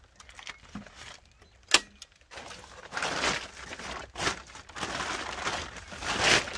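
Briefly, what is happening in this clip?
Plastic sheeting crinkling as it is pressed against wooden pallet boards, punctuated by three sharp snaps of a hand staple gun driving staples into the wood.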